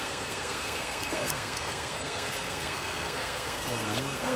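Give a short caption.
A steady, even drone like a running engine, with a faint high whine held throughout.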